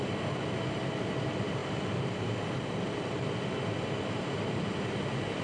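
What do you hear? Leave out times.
Cabin noise of an Embraer 175 taxiing: the steady rush of its GE CF34 turbofan engines with a faint whine.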